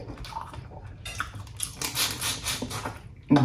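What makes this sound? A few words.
slurping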